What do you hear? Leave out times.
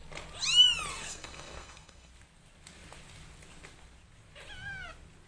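Newborn kittens mewing.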